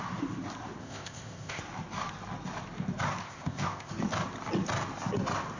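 Hoofbeats of a show jumper cantering on sand arena footing, about two beats a second.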